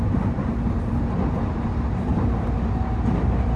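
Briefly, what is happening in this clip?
Running sound of a JR East E531 series electric commuter train at speed, heard from inside the passenger car: a steady rumble of wheels on rail with a few faint steady tones above it.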